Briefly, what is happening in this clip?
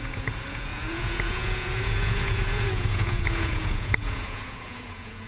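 Arctic Cat snowmobile engine running under way.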